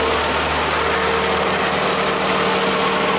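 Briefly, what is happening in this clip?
Rover 16-valve twin-cam four-cylinder petrol engine idling just after starting.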